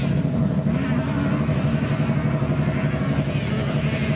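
Autocross race cars' engines running on a dirt track: a steady rumble, with engine notes wavering up and down in pitch as the cars lap.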